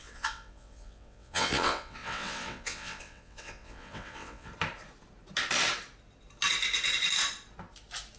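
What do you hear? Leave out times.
Intermittent metallic clinks, taps and scrapes as a brass carbide lamp is taken apart and a metal tin of calcium carbide lumps is opened and handled on a wooden desk.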